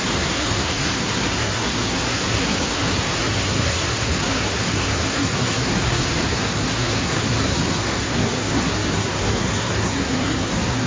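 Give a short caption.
Steady rushing of water from indoor waterfalls and fountains, an even hiss with no distinct events.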